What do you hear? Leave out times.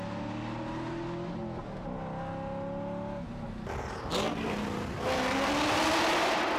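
C5 Corvette Z06's LS6 V8 accelerating hard through the gears on long-tube headers and a catless X-pipe exhaust.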